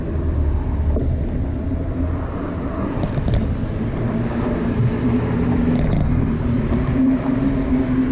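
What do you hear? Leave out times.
Road traffic: a motor vehicle running close by, with a steady engine hum over a low road rumble and a few short clicks.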